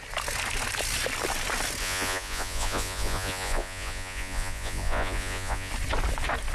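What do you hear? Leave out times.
Scott Spark RC 900 WC cross-country mountain bike coasting downhill on a rocky dirt trail: tyres crunching and crackling over loose gravel, with the bike rattling over bumps and a steady low wind rumble on the microphone.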